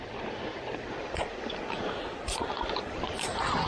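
Small plastic toiletry items being handled over a toiletry bag: a few faint sharp clicks and light rustles as a ribbed plastic case is opened and things are taken out.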